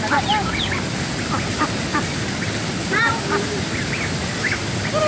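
A flock of ducks quacking: many short calls overlapping, with one longer held call near the end.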